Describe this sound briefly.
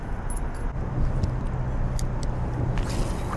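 Steady low rushing noise, heaviest in the bass.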